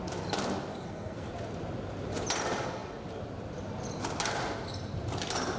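A squash rally: sharp hits of rackets striking the ball and the ball hitting the court walls, one every second or two, with short high squeaks of players' shoes on the court floor.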